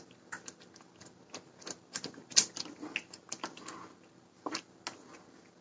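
Wooden spatula stirring thick semolina (rava kesari) in a nonstick pan: faint, irregular clicks and taps of the spatula against the pan, with a couple of louder knocks about halfway and later on.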